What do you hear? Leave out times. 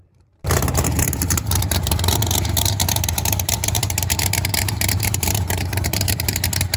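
Car engine running steadily and loudly.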